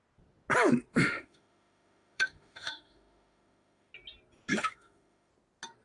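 A man coughs twice about half a second in, the first cough loud with a sharply falling pitch. A few faint clicks follow, then another short cough near the end.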